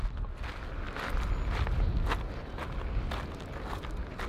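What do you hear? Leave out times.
Running footsteps on pavement at a steady stride, over a low rumble.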